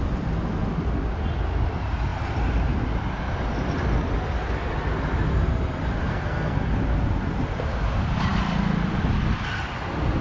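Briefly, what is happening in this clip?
Steady road traffic, with cars and other motor vehicles passing close by on a multi-lane city road.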